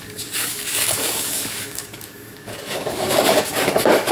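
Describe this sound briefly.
Clear plastic packaging bag rustling and crinkling as it is unwrapped.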